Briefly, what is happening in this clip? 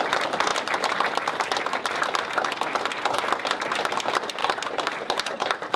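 Audience applauding.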